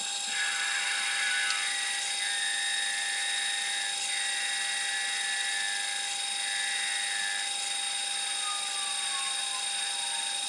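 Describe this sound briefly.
Metal lathe running with a steady whine while a drill in the tailstock chuck cuts into the spinning metal workpiece, throwing off swarf.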